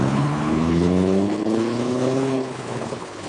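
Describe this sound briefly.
Double-decker bus's diesel engine accelerating away.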